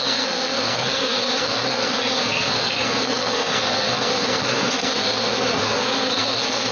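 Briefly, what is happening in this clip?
A mass of honey bees buzzing steadily around a hollow-log hive while colonies are being merged into it from a sack of caught bees.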